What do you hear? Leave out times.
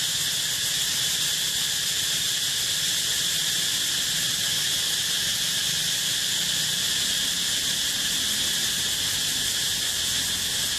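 Steady insect chorus: an unbroken, high shrill drone that does not change, over a low steady hum.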